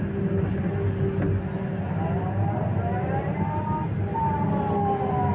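Excavator's diesel engine running steadily, with a whine that rises and then falls in pitch through the second half.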